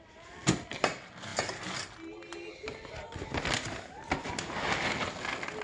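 Dry dog kibble being scooped with a metal scoop and tipped into a stainless steel bowl: a few sharp clicks of the scoop against the bowl about half a second in, then a rattling patter of kibble pieces falling into the steel bowl that builds toward the end.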